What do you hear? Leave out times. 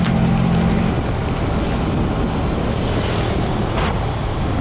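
Wind buffeting the microphone over the engine and road noise of a motorbike being ridden.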